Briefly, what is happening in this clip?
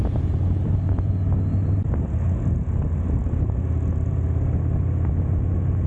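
Motorcycle cruising at steady speed, heard from the rider's seat: a steady low engine drone under wind rush.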